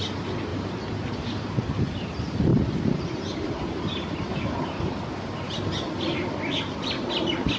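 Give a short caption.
Many small birds chirping and calling over a steady low rumble of traffic.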